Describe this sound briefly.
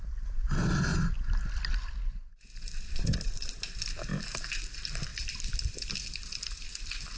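Underwater sound through an action camera's housing during a freedive: a steady watery wash with scattered clicks and taps.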